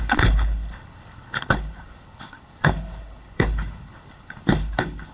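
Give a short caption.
Aerial firework shells bursting overhead.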